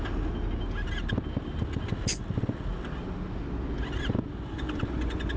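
Steady low rumble of passing road traffic, with clusters of short high chirps near the start and again about four and a half seconds in, and a single sharp click midway.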